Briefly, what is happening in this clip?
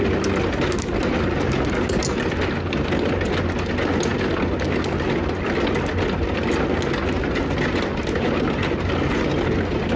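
Plastic mahjong tiles clicking and clacking on an automatic mahjong table's felt as players draw and discard in turn: a steady run of light clicks with a few louder knocks.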